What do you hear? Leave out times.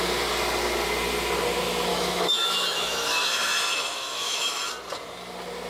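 Northfield Uni-Point radial arm saw running steadily.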